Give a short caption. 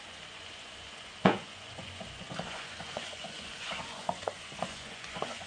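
Browning-coated chicken pieces sizzling steadily in a pot.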